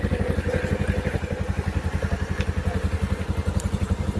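An engine idling with a rapid, even low pulse.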